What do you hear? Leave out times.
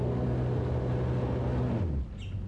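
Jet ski engine running at a steady low throttle.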